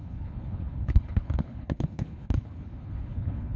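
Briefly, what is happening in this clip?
Aerial fireworks display.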